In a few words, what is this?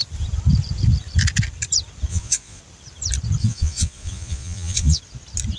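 bird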